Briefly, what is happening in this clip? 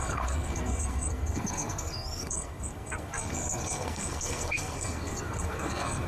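Seabird calls.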